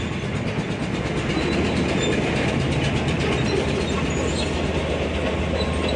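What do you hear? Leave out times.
Diesel engine of a heavy earthmoving machine running steadily under load while pushing gravel.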